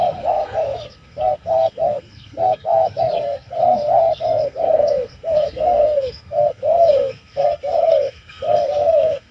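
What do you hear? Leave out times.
Spotted doves cooing.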